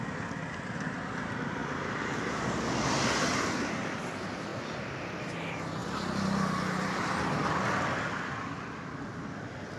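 Motor-vehicle traffic noise: engines and tyres passing, swelling twice, about a third of the way in and again past the middle.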